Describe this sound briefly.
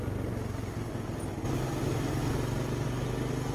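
Small motorcycle's engine running steadily while riding, with a loud even rush of wind noise over it.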